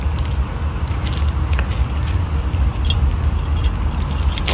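Kittens crunching dry kibble from a metal plate, with scattered sharp clicks, the strongest near the end, over a steady low rumble.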